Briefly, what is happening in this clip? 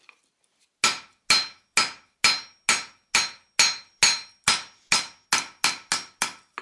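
Hand hammer striking a red-hot iron cross on an anvil, forging out its arms, each blow ringing bright and metallic.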